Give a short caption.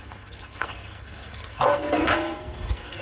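Tap water running into a basin while dishes are washed by hand.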